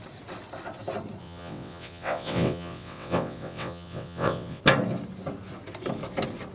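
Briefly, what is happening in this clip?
New plastic brush segments being handled and fitted onto a powered grass collector's brush drive shaft: irregular clicks, knocks and brief rubbing as the pieces are pushed into place.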